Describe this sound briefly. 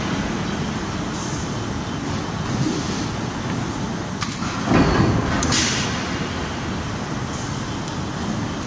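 Galvanized steel coil cut-to-length line running steadily.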